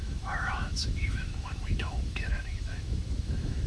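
A man speaking quietly in a whisper, over a steady low rumble.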